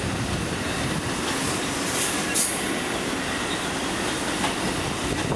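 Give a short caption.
Bombardier MR-90 electric multiple-unit commuter train passing at speed.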